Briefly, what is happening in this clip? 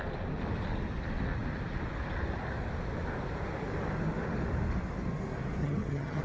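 Wind buffeting the microphone of a camera mounted on a swinging Slingshot reverse-bungee ride capsule: a steady low rumble.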